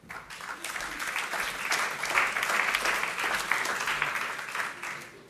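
Audience applauding in a hall, swelling over the first couple of seconds and dying away about five seconds in.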